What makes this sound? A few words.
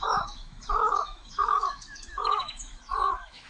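bird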